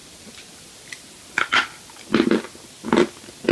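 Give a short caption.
A person chewing a lump of Belgorod edible chalk.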